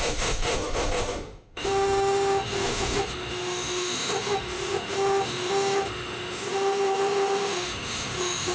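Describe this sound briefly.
A hand-held turning tool cutting and scraping the inside of a segmented rosewood, rengas and maple vase spinning on a wood lathe.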